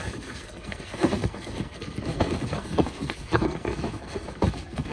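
Light, irregular knocks and scrapes of a clear plastic water can shifting on gravel while it is held over a cobra crawling inside.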